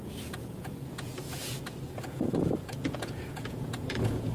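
Dodge car heard from inside the cabin while it makes a slow turn, its engine running with a steady low hum. A brief loud sound comes about halfway through.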